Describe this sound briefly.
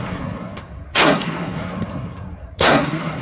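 Wolf A1 upper, a Taiwanese T65-pattern 5.56 mm rifle, fired in steady semi-automatic.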